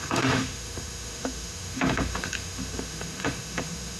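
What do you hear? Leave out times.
Knocks and clicks of a Husqvarna 372 chainsaw being handled while its fuel line is worked through the crankcase: a string of light irregular knocks.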